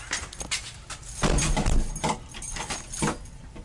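Rattling clicks and knocks, with two loud thumps about one and a half and two seconds in.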